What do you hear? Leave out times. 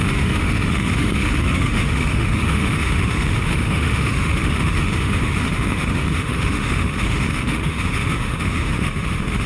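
Steady road and wind noise of a car driving along, picked up by a microphone on the outside of the car: tyre rumble and a constant rush of air.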